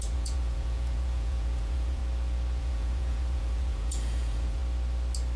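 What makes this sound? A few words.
computer mouse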